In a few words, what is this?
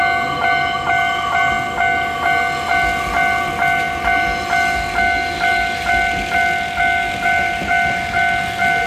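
level crossing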